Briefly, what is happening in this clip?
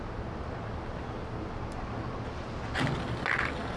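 A match struck against a matchbox.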